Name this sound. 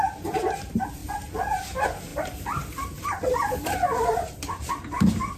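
puppy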